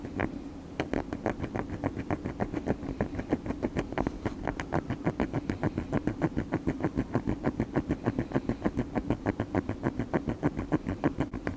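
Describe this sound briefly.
Bamboo ear pick scratching right against a wired earphone used as the microphone.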